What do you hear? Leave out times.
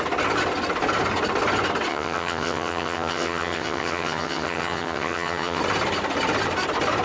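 A vehicle's engine running steadily while driving: a low drone with a regular pulsing beat under a wash of road and wind noise.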